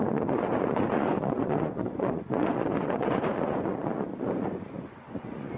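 Wind buffeting the microphone, a loud rough rumble that eases off near the end.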